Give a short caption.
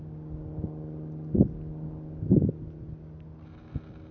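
A steady low motor hum, with a few short irregular thumps of wind buffeting the microphone.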